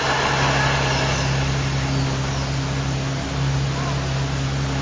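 A steady low engine-like hum, dipping briefly about three and a half seconds in, over a faint hiss of surf.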